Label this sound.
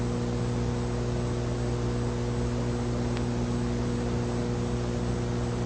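mains hum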